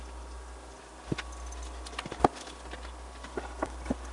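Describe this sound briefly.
Walnut and coffeetree cutting-board strips and metal pipe clamps knocking and clattering as they are set and tightened in a glue-up.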